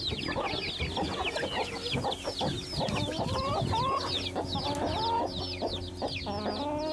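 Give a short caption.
Free-range hens and chicks clucking and peeping. Dense, rapid, high-pitched chick peeps run over the hens' lower clucks.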